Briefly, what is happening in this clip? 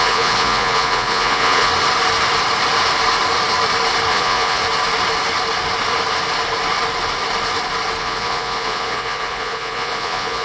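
Honda NC750S DCT motorcycle's parallel-twin engine running at a steady cruise, mixed with wind and road rush on the onboard camera.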